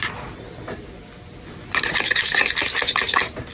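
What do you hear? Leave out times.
A spatula scraping and stirring black cell activator in a small plastic cup, in two spells of rapid scratchy strokes with quick clicks.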